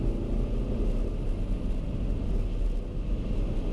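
Diesel engine of a 2016 DS5 BlueHDi 180 (2.0-litre four-cylinder) heard from inside the cabin on the move, a steady low drone mixed with tyre and road rumble.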